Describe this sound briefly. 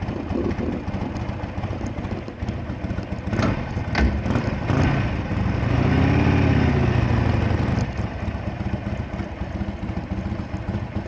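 Harley-Davidson Sportster Roadster's air-cooled V-twin running at a steady low idle.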